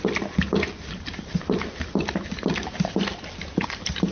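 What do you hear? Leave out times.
Dog licking and smacking its lips.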